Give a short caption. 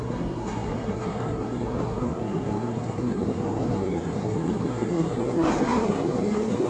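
R32 subway train running into an underground station, its rumble of wheels on rail growing steadily louder as it approaches and passes close by. A few sharp clacks of wheels over rail joints.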